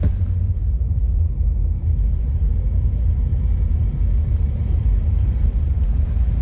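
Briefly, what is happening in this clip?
Steady low rumble of wind buffeting the microphone of a camera carried on a moving bicycle.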